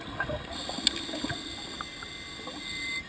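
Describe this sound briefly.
Scuba diver breathing through a regulator underwater.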